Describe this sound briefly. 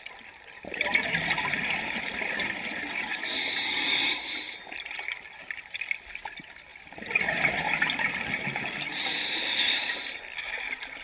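Scuba regulator exhaust bubbles underwater.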